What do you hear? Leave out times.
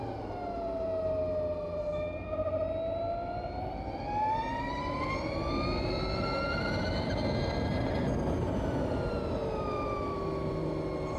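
2020 Harley-Davidson LiveWire electric motorcycle's drive whine, a siren-like tone with several overtones that rises and falls with road speed.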